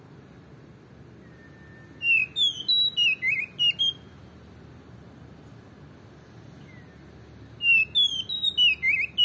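Oriental magpie-robin singing: two phrases of quick, sharp whistled notes, each about two seconds long, the second coming about four seconds after the first.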